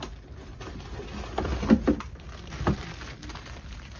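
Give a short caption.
Plastic packaging bags crinkling and rustling as bagged parts are handled and lifted from a cardboard box.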